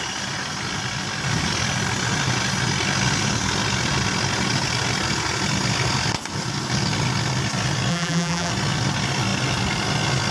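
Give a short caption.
CNC oxy-fuel flame-cutting torch cutting through 20 mm mild steel plate, giving a steady hiss.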